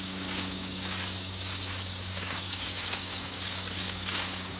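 Steady high-pitched chorus of crickets trilling without a break, with soft footsteps swishing through grass.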